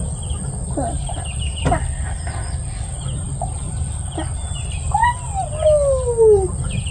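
Chickens calling, with scattered short calls and one long call near the end that rises briefly and then falls in pitch.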